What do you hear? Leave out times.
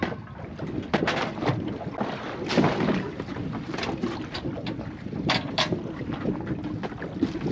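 Wind buffeting the microphone on a small open boat, with scattered sharp knocks and taps.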